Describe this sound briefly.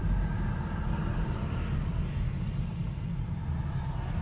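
Steady low rumble of a car driving slowly, heard from inside the cabin: tyre and road noise with the engine underneath.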